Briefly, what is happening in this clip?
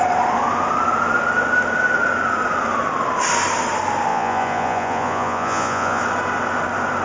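Federal Q mechanical siren wailing over heavy city traffic noise. It winds up quickly.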